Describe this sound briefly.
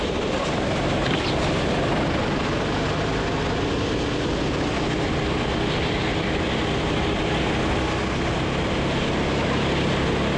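Sodi racing kart's single-cylinder engine at full racing pace, heard close from the driver's seat, its pitch rising along the straights and falling back through the corners.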